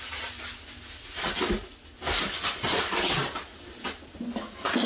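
Plastic bags rustling and packed goods being handled and set into a cardboard box, in irregular short bursts, with the loudest rustle or knock about five seconds in.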